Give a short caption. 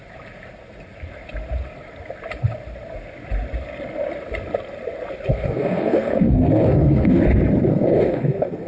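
Muffled underwater sound of a swimmer's strokes and kicks churning pool water, heard from below the surface.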